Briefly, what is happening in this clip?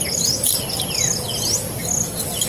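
Outdoor insect and bird chorus: a steady high insect drone with pulsing insect trills repeating throughout, and many short downward-sweeping bird chirps. A few brief low thumps.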